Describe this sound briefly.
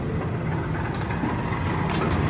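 Sheet-metal bending machine running with a steady mechanical hum.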